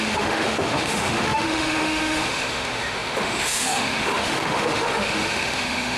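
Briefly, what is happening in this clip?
Mack LE garbage truck's diesel engine running, its note rising and falling as it drives the hydraulics of the Curotto-Can cart tipper. Several clusters of knocks and bangs as plastic wheeled carts are lifted, shaken out over the hopper and set back down.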